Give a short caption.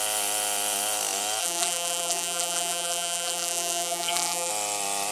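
Large two-stroke Stihl chainsaw running at full throttle while cutting through a thick log, its engine note wavering under load.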